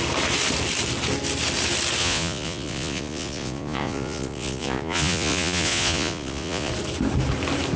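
Fabric pieces and a plastic bag rustling and crinkling as hands rummage through a cardboard box, in uneven bursts with short lulls between.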